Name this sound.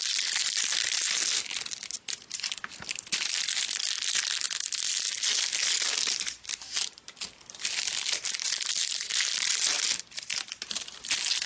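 card pack wrapper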